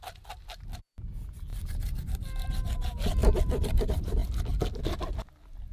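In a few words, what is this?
knife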